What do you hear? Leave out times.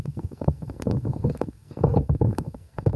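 Wind buffeting the microphone: a loud, choppy low rumble with irregular knocks.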